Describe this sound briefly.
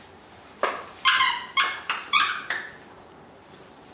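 Husky puppies yipping in play: two bursts of short, high-pitched yips, about five or six each.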